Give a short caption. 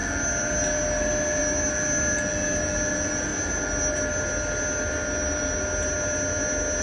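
Elevator traction machine running through a full trip of about ten floors.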